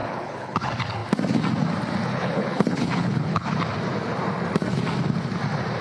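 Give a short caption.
Aerial firework shells bursting.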